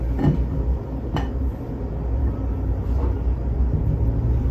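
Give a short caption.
Hands laying a refrigerated pie crust into a glass pie plate: a few soft knocks and rustles.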